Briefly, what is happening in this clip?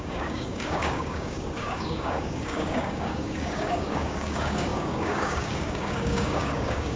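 Outdoor swimming-pool water sounds: rippling water lapping at the pool edge close by, with a swimmer's splashing further off, as a steady low wash dotted with small splashes.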